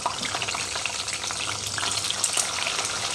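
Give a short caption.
Green apple pieces sizzling as they shallow-fry in hot oil in a frying pan.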